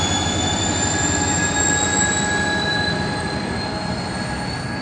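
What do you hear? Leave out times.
Amtrak Pacific Surfliner train led by a Siemens locomotive rumbling along the track.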